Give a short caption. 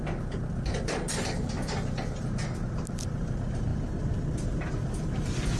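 Car rolling slowly over a broken, potholed road surface with puddles and loose gravel, heard from inside the cabin.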